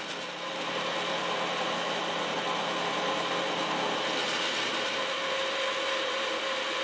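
End mill on a milling machine cutting across the top of a metal bar, a steady cutting noise with a constant whine. It stops abruptly about seven seconds in.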